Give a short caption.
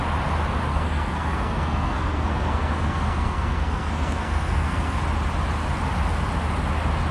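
Steady road traffic: cars and other vehicles running along a busy city street, with a continuous low rumble.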